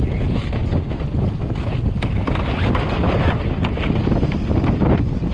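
Strong wind buffeting the microphone, mixed with the rush and slap of choppy sea against the hull of a small open sailing boat, a Drascombe Lugger, with many short gusts and splashes throughout.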